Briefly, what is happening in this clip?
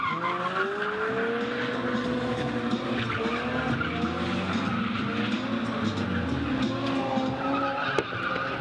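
Drift cars sliding through a corner, engines revving up and down with tyres squealing.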